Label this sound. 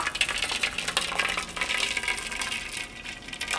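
pouring water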